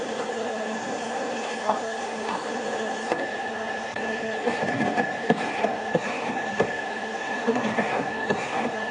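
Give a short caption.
Mortising machine cutting a mortise in hardwood: its motor hums steadily while the square chisel bit plunges into the slab and chops out chips.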